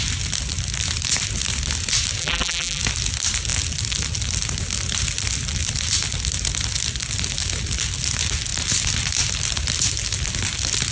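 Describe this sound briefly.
Wood bonfire crackling and popping, with sharp pops coming irregularly throughout and a few louder cracks among them.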